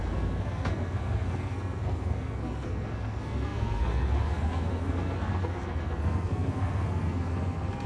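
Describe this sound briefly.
Heavy diesel construction machinery running: a steady, low engine rumble, with a few sharp clicks scattered through it.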